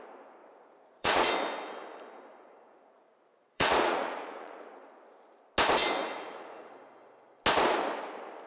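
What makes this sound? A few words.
pistol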